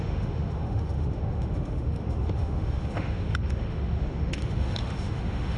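Wind buffeting the microphone, a steady low rumble, with a few light clicks from condiment bottles being handled about halfway through.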